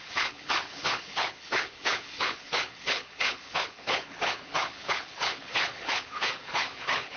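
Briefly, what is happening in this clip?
Steam locomotive working a passenger train.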